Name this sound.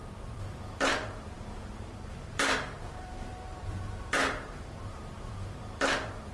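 water drip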